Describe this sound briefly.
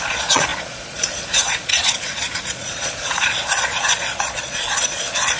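Stainless steel spoon stirring and scraping around a stainless steel saucepan, with irregular clinks against the metal, over the steady sizzle of bubbling caramelized sugar syrup with vinegar added.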